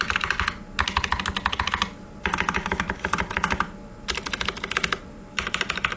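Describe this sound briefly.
Typing on a Magicforce 68 mechanical keyboard, its keys clacking.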